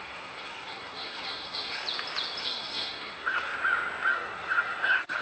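Songbirds singing in the woods over a steady hiss: a quick run of about ten high repeated notes, then five louder, lower clear notes. The sound cuts off suddenly near the end.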